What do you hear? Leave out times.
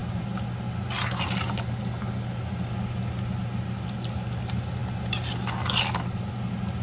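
A utensil stirring in a cooking pot, clinking against the pan about fifteen times at irregular intervals, over a steady low hum.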